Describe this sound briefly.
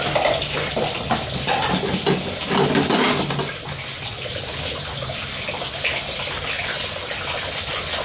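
Tap water running into a sink while dishes are washed by hand, with a few sharp clinks of crockery.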